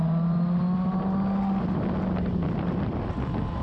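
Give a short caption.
Suzuki GSX-R sportbike's inline-four engine under way, its pitch climbing and easing off through the corners.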